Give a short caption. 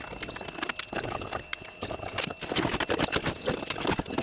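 Knocking and clattering of a microwave oven being tipped over on a wooden bench while its sheet-metal outer cover is worked loose and pulled off.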